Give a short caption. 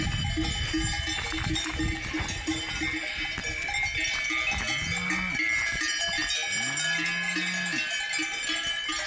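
Many cowbells clanking on a herd of cattle walking by.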